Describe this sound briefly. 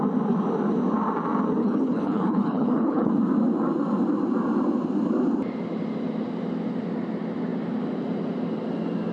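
Jet aircraft noise over a run of cuts.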